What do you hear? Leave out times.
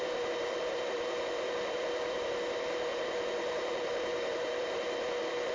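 Helicopter cabin noise in flight: a loud, steady drone with several constant whining tones, unchanging throughout.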